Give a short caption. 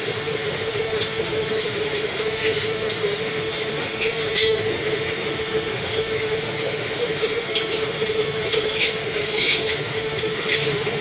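Close-up eating sounds from a meal of rice and curry: chewing and small scattered clicks of food and utensils on a plate, over a steady low hum.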